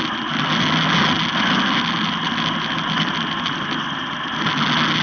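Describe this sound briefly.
A 360 sprint car's V8 engine, heard on board, running hard with its pitch climbing and falling as the throttle is worked.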